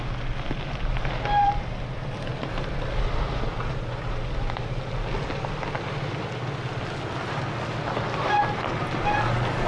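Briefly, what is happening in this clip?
Nissan Xterra's 4.0-litre V6 running at a slow crawl as the truck climbs over a rock step, with tyres crunching and popping over rocks and gravel and wind on the microphone.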